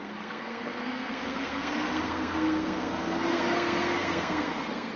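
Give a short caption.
Autocar garbage truck's diesel engine revving up, holding and dropping back.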